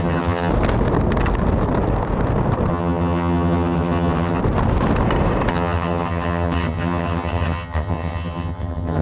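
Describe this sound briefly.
Mountain bike riding fast down a rough gravel track: rushing wind on the microphone over the rumble of the tyres, with frequent knocks and rattles as the bike hits bumps.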